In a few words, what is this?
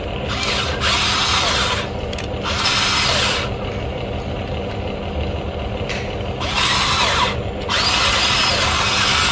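RC excavator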